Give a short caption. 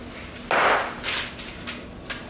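Spatulas and spoons stirring a thick mashed-banana and cereal dough in mixing bowls.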